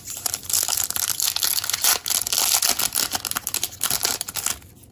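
A 2020 Topps Pro Debut baseball card pack's wrapper being torn open and crinkled, a run of sharp crackling that stops shortly before the end.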